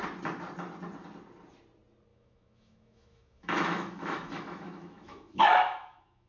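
Spring doorstop flicked by a puppy's paw, twanging with a wobbling boing that fades over about a second and a half; it happens twice. Near the end the puppy gives one short, loud bark.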